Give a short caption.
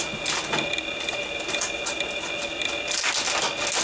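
Light clicks and rustles of hands working thread and dubbing at a fly-tying vise.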